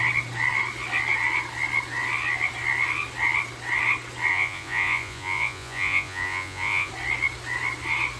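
A chorus of frogs calling outdoors at night, many short croaking calls overlapping at about three a second.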